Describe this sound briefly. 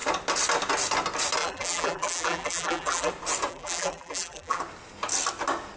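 Socket ratchet on a long extension clicking in repeated runs as it backs out the 14 mm bolts of the rear shock's upper mounting flange on a Land Cruiser.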